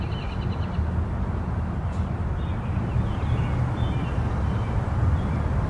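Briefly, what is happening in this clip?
Small birds chirping in short, scattered calls over a steady low rumble of background noise.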